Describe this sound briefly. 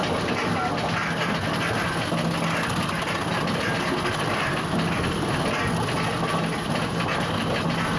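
Mine-train roller coaster climbing its lift hill: a continuous, dense clatter of the lift mechanism and wheels on the track, with a low hum underneath.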